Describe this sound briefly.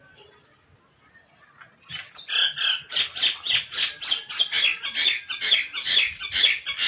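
Common myna calling.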